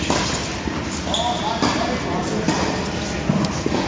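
Tennis balls bouncing and being struck by rackets in a large indoor tennis hall: a scattered series of short knocks, with voices in the background.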